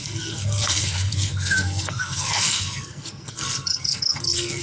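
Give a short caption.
Birds calling.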